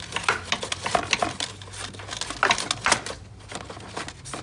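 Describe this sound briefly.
Hands working plastic and rubber parts loose in a car's engine bay, around the dipstick tube and intake boot: irregular clicks, scrapes and knocks.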